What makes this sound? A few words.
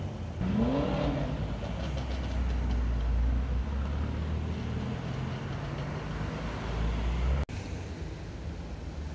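car engine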